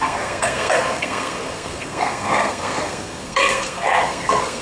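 Forks clicking and scraping in plastic food containers as people eat noodles, with a sharper knock about three and a half seconds in.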